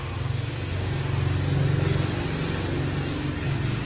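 Tap water running steadily into a kitchen sink, a rushing noise with a low rumble underneath, switched on just before this.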